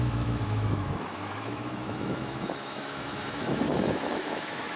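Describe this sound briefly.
Motorcycle engine heard from a camera mounted on the bike during a gymkhana run around cones.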